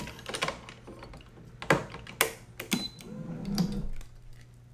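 Sharp, scattered clicks and clacks of a racquet stringing machine's clamps and string being handled, about half a dozen in all, with a brief low hum between three and four seconds in.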